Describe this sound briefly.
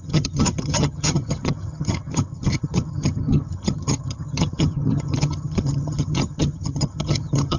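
Bicycle rolling over a bumpy dirt track: tyres crunching on the dirt and the bike rattling with a dense, irregular run of clicks over a low rumble.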